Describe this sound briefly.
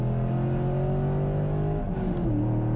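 C5 Corvette's V8 running through a valved aftermarket exhaust under acceleration. The engine note climbs slowly.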